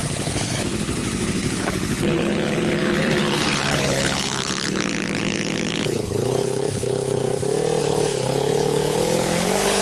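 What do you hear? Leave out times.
Motorcycle engine running while riding through loose volcanic sand, its pitch rising and falling again and again as the throttle is opened and closed.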